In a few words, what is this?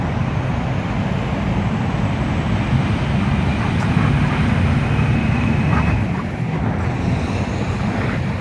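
traffic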